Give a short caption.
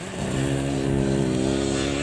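Vintage Kawasaki motocross motorcycle's engine running under throttle as the bike rides over grass and dirt.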